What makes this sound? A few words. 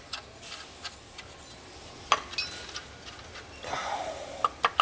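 hand tools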